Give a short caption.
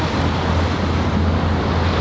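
Motor yacht engines droning at speed, with the rush and splash of the hull's wake and spray, and wind buffeting the microphone.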